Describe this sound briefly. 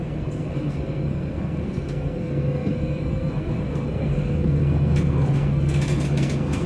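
Paris tram line 2 running at speed, heard from inside the car.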